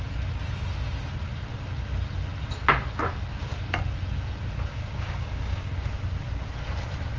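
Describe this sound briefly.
Fish head with tomato sauce cooking in a metal wok, sizzling faintly over a steady low rumble.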